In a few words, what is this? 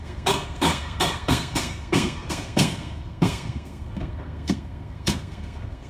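footsteps on rebar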